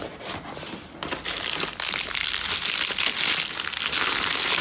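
Crumpled kraft packing paper rustling as hands dig through a cardboard box, then bubble wrap crinkling as a wrapped item is lifted out, louder from about two seconds in.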